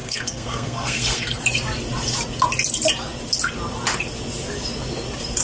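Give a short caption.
Fish broth simmering in a stainless steel pot on the stove, with small bubbles popping and plopping at irregular moments.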